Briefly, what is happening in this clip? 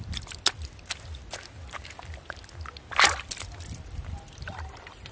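Hands squelching and slapping in wet mud and shallow muddy water: a string of short wet smacks and splashes.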